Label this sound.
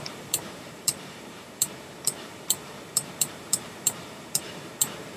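computer mouse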